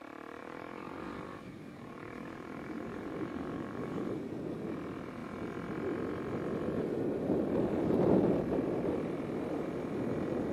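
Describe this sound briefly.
Kawasaki KLX 300 single-cylinder engine with a carbon slip-on exhaust pulling away and accelerating. The engine note breaks off briefly several times, as at gear changes, while a rushing wind noise grows steadily louder with speed. It is heard from a microphone inside the rider's helmet.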